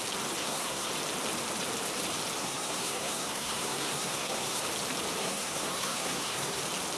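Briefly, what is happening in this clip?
Steady rain: an even hiss with a fine patter of drops, unchanging in level.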